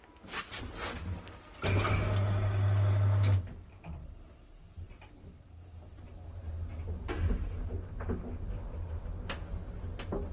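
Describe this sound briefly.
An old passenger lift in operation. A few clicks.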